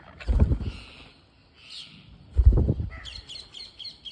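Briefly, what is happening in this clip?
Rose-ringed parakeets giving short high calls and chirps.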